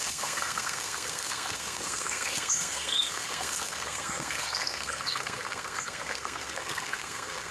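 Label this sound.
stream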